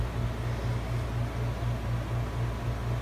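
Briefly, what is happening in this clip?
Generic hugger ceiling fan running on medium speed, with the room air conditioner on.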